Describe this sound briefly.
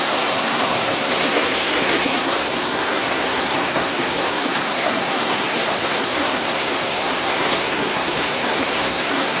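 Mountain creek cascading over granite boulders at the top of a waterfall: a steady rush of white water.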